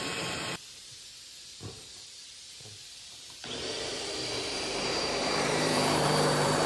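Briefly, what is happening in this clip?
Cordless drill boring rivet holes through the hood vent's flange into the sheet-metal hood.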